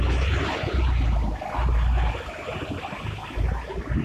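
Street ambience: traffic noise, with a low rumble that comes and goes in several pulses, strongest in the first two seconds.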